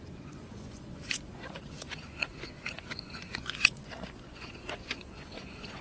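Close-miked chewing of a mouthful of burger: irregular wet mouth clicks and soft crunches, the sharpest about three and a half seconds in.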